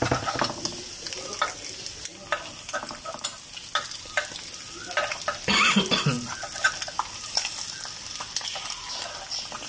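Quail eggs sizzling in the round wells of an electric egg pan, while a metal utensil clicks and scrapes against the pan, lifting and turning the eggs. A louder clatter comes about five and a half seconds in.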